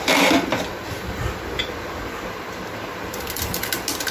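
A brief clatter of a steel mixer-grinder jar being handled about half a second in, then light clicks and ticks near the end as ground soaked-wheat paste is tipped out of the jar into a steel pot. The mixer motor is not running.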